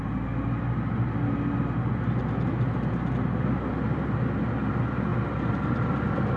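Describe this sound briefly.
Komatsu crawler bulldozer's diesel engine running under load as the machine crawls across mud on its steel tracks.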